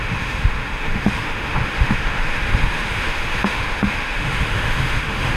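Whitewater rapid rushing steadily around a boat, with irregular low thumps and slaps as waves hit the hull.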